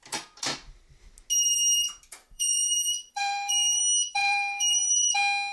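A Simplex manual fire alarm pull station is pulled with two clunks. Then fire alarm signals sound in high-pitched pulses about once a second, joined about halfway by a lower horn tone that pulses with them.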